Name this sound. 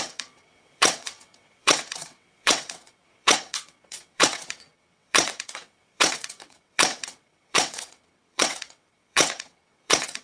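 airsoft gun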